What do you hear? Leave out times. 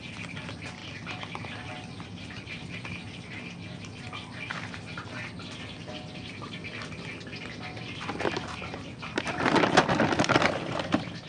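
Several cats eating cat food.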